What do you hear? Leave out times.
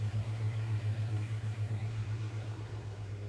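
Twin petrol outboard motors pushing a small yacht at cruising speed.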